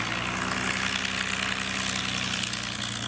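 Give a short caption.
P-51 Mustang's V-12 piston engine running at a steady low taxiing idle, its propeller turning, with an even low engine drone under a wide hiss.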